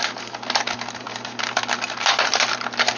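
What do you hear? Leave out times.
Plastic cat-shaped 3x3 puzzle cube being turned by hand during a solve: irregular clicks and clacks as its layers are twisted, coming in small clusters.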